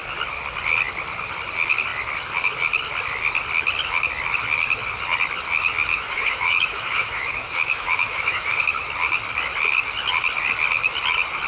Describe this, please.
Soundscapes > Nature
Frog Creek Ambience
Ambient sound of a creek at night in Ojai, CA. Frogs in foreground, crickets in background. Recorded with a shotgun mic + stereo field recorder to create a wide image.
night, ambient